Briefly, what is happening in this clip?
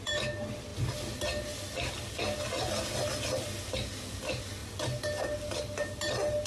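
Onion-tomato masala with freshly added red chilli and cumin powder frying with a low sizzle in a pan while it is stirred.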